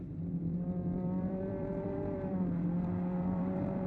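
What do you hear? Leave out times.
Honda Civic folkrace car's engine heard from inside the stripped, roll-caged cabin, revving up and down through the gears around the track.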